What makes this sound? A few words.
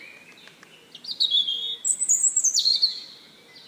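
bird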